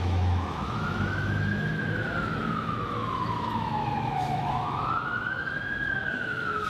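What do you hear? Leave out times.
Siren wailing: a tone that climbs quickly.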